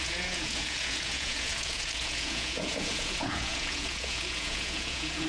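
Pepper vegetables sizzling steadily in a frying pan, with two short knocks a little after two and a half seconds in.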